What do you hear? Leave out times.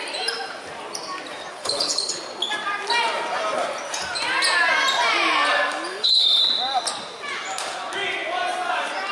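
Basketball game sounds echoing in a gym.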